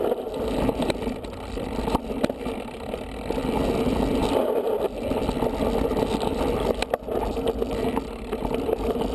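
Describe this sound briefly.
Mountain bike riding fast down a dirt trail: a steady rush of tyre and wind noise with rattling from the bike, and a couple of sharp knocks over bumps.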